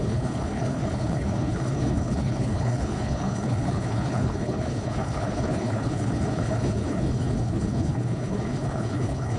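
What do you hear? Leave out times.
Helicopter in flight, heard from inside the passenger cabin: a steady, loud rotor and engine noise with a faint high whine that comes and goes.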